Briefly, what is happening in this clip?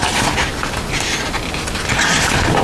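Pages of a thick photobook being turned by hand: soft paper swishes.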